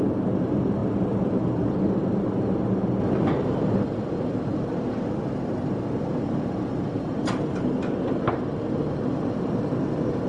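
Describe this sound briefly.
Motor-driven rolling mill running steadily as a hot Damascus steel billet is rolled down.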